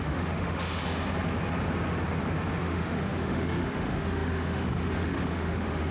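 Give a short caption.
Heavy diesel vehicle engine running steadily.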